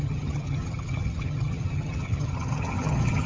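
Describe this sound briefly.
Water running from a hose spout into a stone basin, trickling and splashing steadily.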